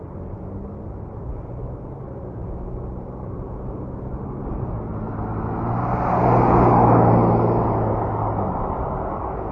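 Wind and road noise on a moving bicycle's camera microphone, with a car overtaking from behind: its sound swells to its loudest about six and a half seconds in, then fades as it pulls away ahead.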